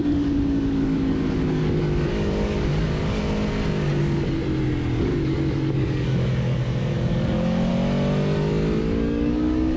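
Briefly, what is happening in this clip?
Aprilia RSV4 Factory's V4 engine under way.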